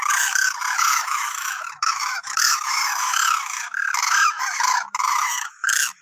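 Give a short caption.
A flock of demoiselle cranes calling continuously, many calls overlapping with no pause, broken only by a few brief gaps.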